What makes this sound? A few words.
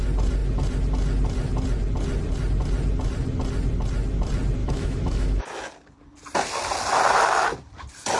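hose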